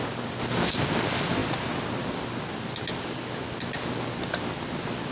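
Computer mouse button clicked three times in quick pairs, each a sharp click and its release, spread over a few seconds, with a soft brief noise about half a second in.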